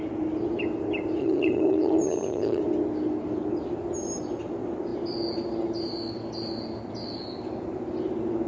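Birds chirping outdoors, with short chirps early on and a run of about four high repeated calls in the second half, over a steady low hum.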